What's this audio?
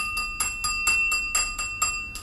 Sound effects > Other
Glass applause 12 (microtake)
applause, NT5, single, glass, clinging, stemware, cling, FR-AV2, individual, wine-glass, Tascam, solo-crowd, XY, person, indoor, Rode